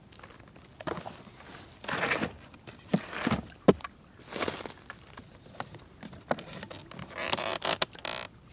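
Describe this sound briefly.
Close handling of camp gear.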